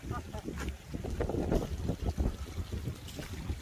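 Wind buffeting the microphone, a gusty, uneven low rumble, with scattered faint knocks over it.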